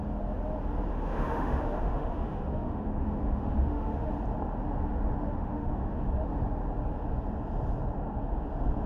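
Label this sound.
car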